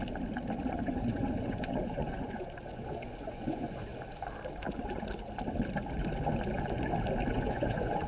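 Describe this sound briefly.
Muffled underwater sound of a reef dive.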